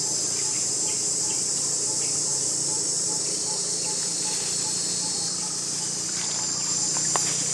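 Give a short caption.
Insect chorus: a steady high-pitched drone that runs on without a break, with a few faint clicks.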